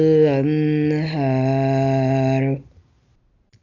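A man reciting the Quran in a chanted, drawn-out tone with a held vowel, breaking off about three seconds in.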